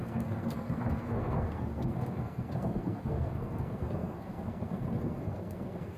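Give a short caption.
Steady rain falling through a thunderstorm.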